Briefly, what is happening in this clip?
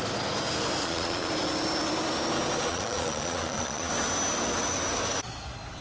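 Heavy diesel engine of an off-road trial truck working under load as it crawls over dirt mounds.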